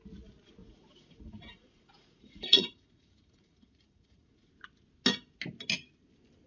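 Light clinks of small objects being handled and set down on a bedside table: one about three seconds in, then a quick run of three near the end, with faint rustling before them.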